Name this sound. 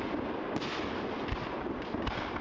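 fireworks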